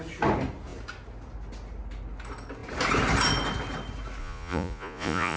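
Oleo-Mac GV53TK lawnmower's recoil starter cord pulled about three times, each a quick whirring pull, with the engine failing to catch. The owner traces the failed start to an air filter soaked with oil after the mower was tipped for the oil change.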